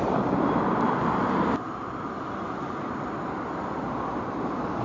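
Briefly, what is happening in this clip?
Blackpool Bombardier Flexity 2 trams running past at close range on street track, a steady rumbling.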